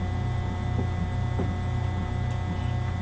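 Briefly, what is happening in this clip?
Steady low electrical mains hum, with a few faint scattered clicks.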